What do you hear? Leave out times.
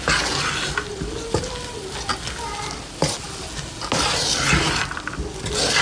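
Wooden spatula stirring and tossing fried rice in a large aluminium pot, with irregular scraping strokes and a few sharper knocks of the spatula against the pot.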